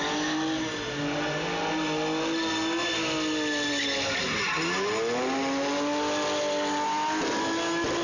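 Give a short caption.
Drift cars sliding on asphalt, their engines held high in the revs over squealing tyres.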